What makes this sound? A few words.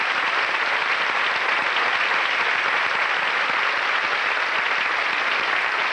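audience applause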